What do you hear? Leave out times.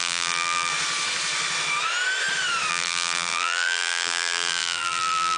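Porter-Cable belt sander running against wood, sanding proud box-joint pins flush on a cabinet corner.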